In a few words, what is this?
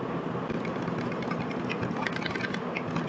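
plastic wrapper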